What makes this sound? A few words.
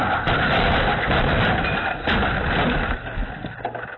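explosion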